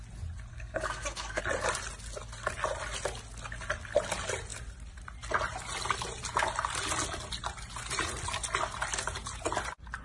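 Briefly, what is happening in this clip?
Soapy bath water sloshing and splashing in a sink as hands wash a baby macaque, in irregular short splashes.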